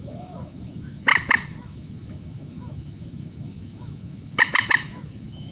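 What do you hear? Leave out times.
Common moorhen calling.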